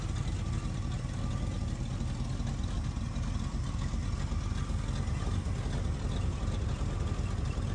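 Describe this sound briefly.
1978 Chevrolet farm truck's V8 engine idling steadily.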